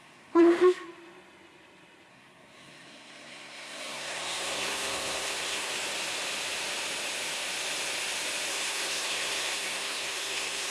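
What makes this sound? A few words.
steam locomotive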